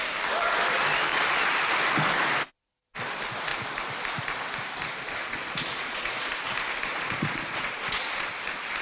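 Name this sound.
applause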